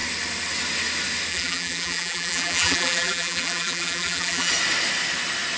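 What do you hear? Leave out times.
Band saw running with a steady motor hum, its blade cutting thin wooden slats one after another.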